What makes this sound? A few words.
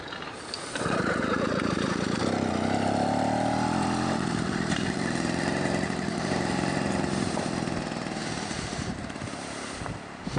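bicycle engine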